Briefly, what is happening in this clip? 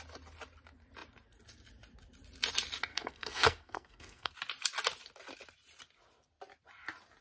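Plastic and cardboard product packaging crinkled and torn open by hand close to the microphone, in several spells of crackling.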